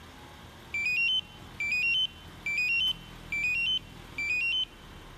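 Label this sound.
car engine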